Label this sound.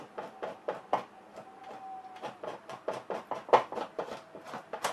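fleshing knife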